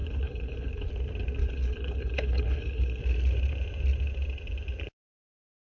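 Wind and road rumble on the microphone of a camera on a moving bicycle, heavy and steady, with one sharp click about two seconds in. The sound cuts off suddenly about four and a half seconds in.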